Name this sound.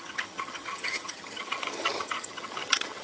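fish handling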